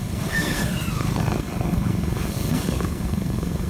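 A domestic cat purring, faint and steady.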